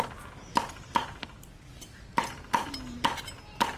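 Knife chopping peeled pumpkin into chunks on a thick wooden chopping block. About eight sharp knocks of the blade striking the board come in uneven pairs.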